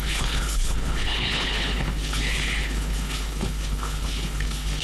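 A person breathing out heavily through the nose, a soft sigh-like exhale about a second in, with a few light clicks over a steady low electrical hum.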